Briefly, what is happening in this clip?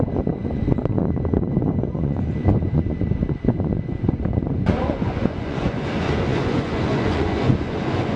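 Rhaetian Railway train running on street track, heard from an open carriage window: a rumble of wheels on the rails with small clicks and knocks and wind on the microphone.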